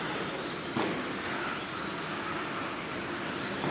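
Radio-controlled 2WD short course trucks racing on an indoor dirt track: a steady din of their motors and tyres on dirt, with a single sharp knock about a second in.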